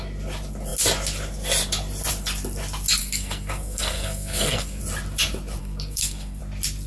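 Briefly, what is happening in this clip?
Close-miked chewing and lip smacks as a mouthful of fresh herbs and vegetables is eaten.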